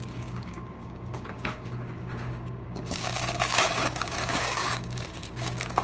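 Clear plastic film crinkling as it is pulled off and crumpled by hand, a dense crackle lasting about two seconds midway. A few light knocks and clicks come before and after it.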